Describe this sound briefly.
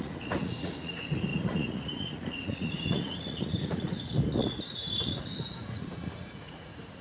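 Coach wheels of a moving passenger train, heard from the coach door, squealing and clattering over rail joints and points as the train pulls out.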